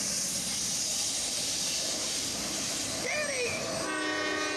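Freight train's autorack cars rolling through a grade crossing, a steady rushing rumble. About three seconds in come a few short rising-and-falling squeals, and near the end a steady chord of several high tones sets in.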